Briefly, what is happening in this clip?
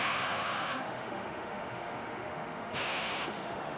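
Compressed air hissing in loud bursts.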